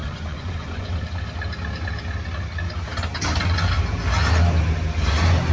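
1935 Ford pickup's flathead V8 idling with a steady low exhaust note, getting louder for a couple of seconds after the middle.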